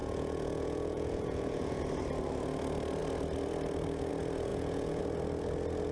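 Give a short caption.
Go-kart engine running at speed. Its pitch dips and climbs as the kart slows for corners and accelerates out again, with wind noise over the onboard microphone.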